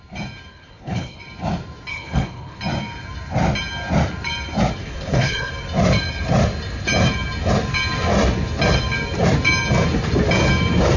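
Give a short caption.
1907 Baldwin 0-6-0 steam locomotive No. 58 working hard as it pulls a passenger train away.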